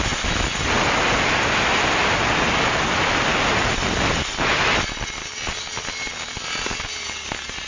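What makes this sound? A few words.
table saw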